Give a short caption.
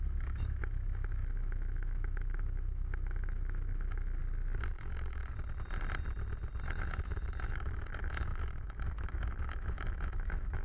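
Light aircraft's piston engine and propeller running steadily, heard from inside the cockpit as the plane rolls along the runway, with a deep drone and a crackly rush of air over the airframe.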